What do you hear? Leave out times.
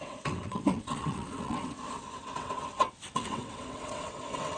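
A wooden-framed pig tractor being pulled along on wheels with pigs walking inside: low scuffling and pattering.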